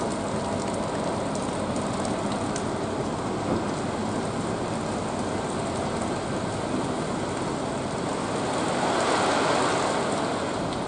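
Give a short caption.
Steady rain with the hiss of traffic on a wet road.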